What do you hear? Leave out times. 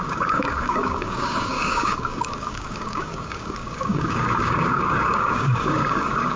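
Scuba diver breathing through a regulator underwater.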